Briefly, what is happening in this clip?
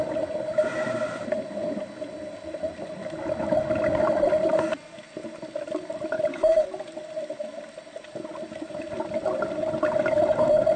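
Underwater sound on a reef dive: a steady droning hum with irregular swells of muffled water noise and a few short hisses of bubbles.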